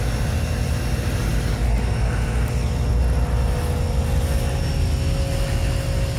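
A steady low mechanical drone with a constant hum and a low rumble underneath, like a running engine.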